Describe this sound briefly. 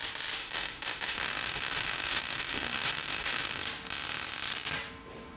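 MIG (wire-feed) welder arc crackling and sizzling as a bead is laid on steel.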